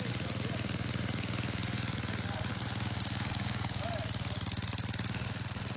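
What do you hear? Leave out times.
Small gasoline engines of custom-built motorized chopper bicycles running steadily close to the microphone, in an even, unbroken drone.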